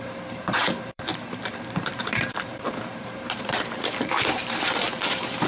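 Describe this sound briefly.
A Panini Prizm trading-card box being handled and opened and a foil-wrapped card pack taken out.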